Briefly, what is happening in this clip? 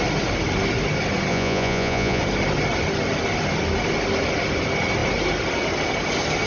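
Passenger train running.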